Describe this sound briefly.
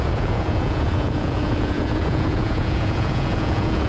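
Inline-four 600 cc sport bikes pulling away from a stop.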